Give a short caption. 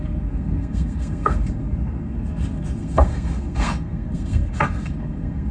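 Kitchen knife dicing a Roma tomato on a wooden cutting board.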